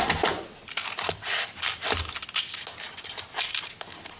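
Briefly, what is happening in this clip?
Handling noise of a nylon belt pouch and a cardboard gift box: scattered light clicks, taps and rustles.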